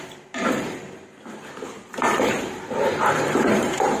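A wooden spatula stirring raw chicken pieces in hot oil in a pot: a few separate strokes of scraping and sizzling, each starting sharply and fading.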